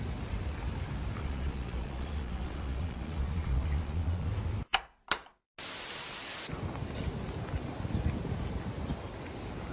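Steady rain outdoors with a low rumble on the microphone. About four and a half seconds in it cuts out for two sharp clicks of a tape-deck button, then a short burst of loud static hiss, before the rain comes back.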